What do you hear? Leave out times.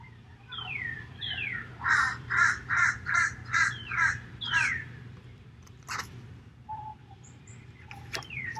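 A bird calling: a few downward-sliding notes.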